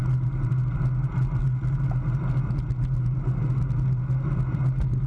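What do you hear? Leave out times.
Steady low rumble of wind buffeting a bicycle-mounted action camera's microphone, mixed with road and tyre noise from a road bike rolling at about 20 mph in a pack.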